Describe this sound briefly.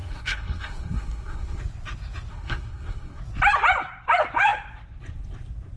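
A dog panting quickly.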